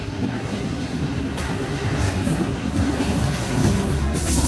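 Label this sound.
freight train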